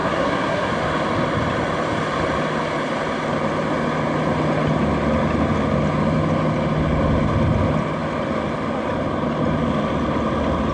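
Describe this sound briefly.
Tractor engine running steadily under load in mud.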